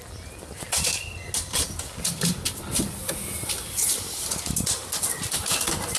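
Weimaraner puppies scrabbling about in a wooden whelping box: an irregular run of scratchy clicks and rustles from their claws and paws on the fleece bedding and board walls, starting about half a second in.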